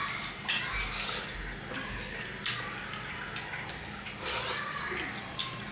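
Wet squelching of rice being kneaded by hand into curry and dal on a steel plate, with a few sharp wet clicks.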